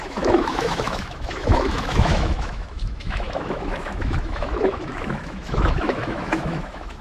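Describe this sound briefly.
Canoe paddle strokes in lake water: repeated, irregular splashes as the blade dips and pulls, over a steady low rumble.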